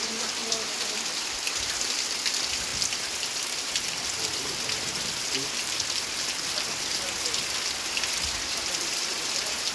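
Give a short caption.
Heavy rain falling steadily: a dense, even hiss of countless drops with a fine patter.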